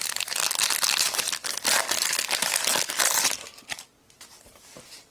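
Foil wrapper of a Panini NBA Hoops basketball card pack being torn open and crinkled for about three and a half seconds, then it goes much quieter, with a few light clicks as the cards are handled.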